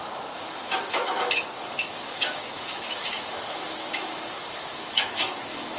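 Beef shish kebabs sizzling on a hot gas grill while they are turned with metal tongs: a steady hiss with scattered clicks of the tongs against the skewers and grate, bunched near the start and again about four and a half seconds in.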